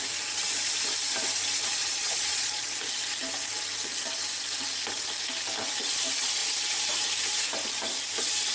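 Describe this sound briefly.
Raw chicken pieces sizzling in hot oil with sautéed onion, garlic and ginger in a metal pot, a steady frying hiss. Scattered knocks and scrapes come from a wooden spoon and a metal ladle against the pot as the pieces are turned.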